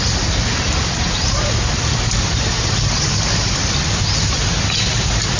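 Outdoor forest ambience: a steady low rumble with a few faint, short high-pitched chirps.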